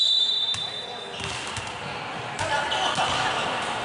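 Pickup basketball on a hardwood gym floor: a sharp knock right at the start, then a high steady squeal lasting about a second and a half. Scattered ball thuds and faint voices follow.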